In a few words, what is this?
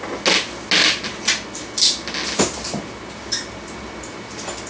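clicks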